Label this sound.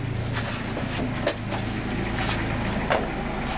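electric fan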